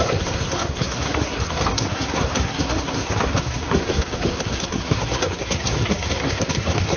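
Yanmar S6 single-cylinder stationary diesel engine running steadily at idle, with a regular knocking beat.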